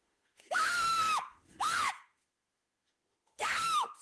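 A woman screaming three times: a long scream, a short one, then another near the end. Each starts with a sharp rise in pitch, holds high and drops away at the end.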